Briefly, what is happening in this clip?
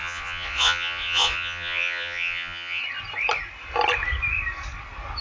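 Turkey baster sucking brake fluid out of a master cylinder reservoir: the rubber bulb squelches and the fluid slurps in short squeaky gurgles, with a few sharp clicks of plastic in between.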